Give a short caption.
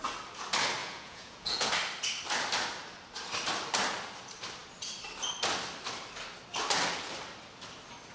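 Squash rally.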